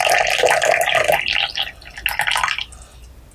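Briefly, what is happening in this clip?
Tea poured from a glass pitcher into a small glass cup.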